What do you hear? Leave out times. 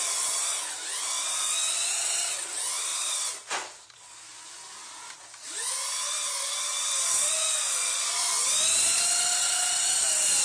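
Electric motor and gears of a Duratrax Evader RC monster truck whining as it spins donuts through standing water on concrete, the pitch swinging up and down over and over with the throttle.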